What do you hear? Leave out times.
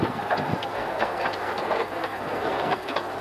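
Passenger carriages of the 15-inch-gauge Ravenglass and Eskdale miniature railway rolling past, a steady rumble of wheels on rail with many irregular clicks and clacks from the wheels over the track.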